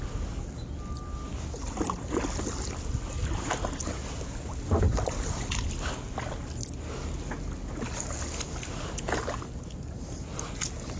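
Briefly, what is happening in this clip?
Kayak paddling on calm water: the paddle dipping and dripping.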